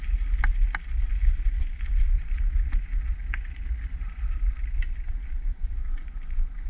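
Deep wind rumble buffeting an action-camera microphone while a mountain bike rolls along a gravel road. A few sharp clicks and rattles come from the bike, two close together about a second in and another in the middle.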